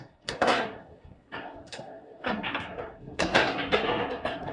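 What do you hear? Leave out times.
Table football in play: the ball and the rod-mounted players knock and clack in quick, irregular strikes, with the rods thudding against the table's sides.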